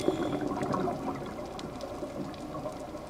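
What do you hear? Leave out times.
A scuba diver's exhaled bubbles from the regulator, recorded underwater. There are two long bursts of bubbling.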